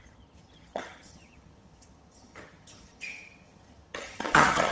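Skateboard on a concrete floor: a few sharp clacks of the board. Near the end comes a loud clatter lasting under a second, the loudest sound here.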